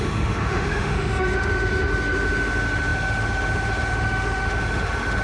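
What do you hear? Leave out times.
Soilmec SM-14 mini piling rig running steadily: a constant engine rumble with a steady high whine from its machinery.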